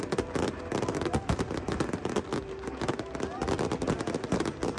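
Fireworks going off in a rapid crackling barrage, many sharp cracks and bangs a second without a break.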